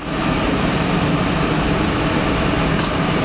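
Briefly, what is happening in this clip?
Steam jetting from a vent pipe on a large steam boiler, a loud steady hiss.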